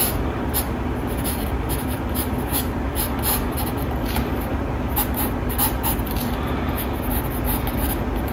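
A drawing tool scratching across sketchbook paper in quick, irregular strokes, over a steady low hum.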